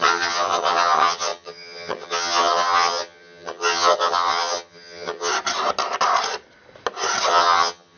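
Hand-held steel card scraper with a burred edge scraping boxwood deck planking, shaving off the high spots to level the planks. About five strokes, each about a second long, with brief pauses between.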